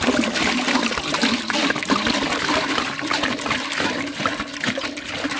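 Water pouring and splashing steadily into a cooking vessel, easing a little near the end.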